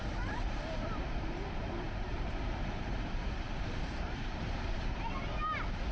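Steady outdoor noise with a low rumble, with short high chirps scattered through it and a few more near the end.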